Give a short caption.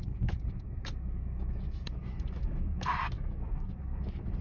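Inside the cab of a 4x4 crawling over a loose rocky trail: a steady low rumble of engine and tyres, with frequent knocks and rattles.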